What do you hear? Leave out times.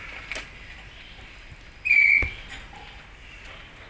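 Downy kestrel nestlings calling from the nest.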